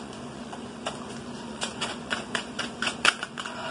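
A tarot deck being shuffled by hand: a run of quick, irregular card clicks, busiest through the middle.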